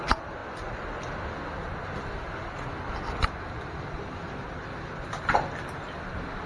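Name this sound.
footsteps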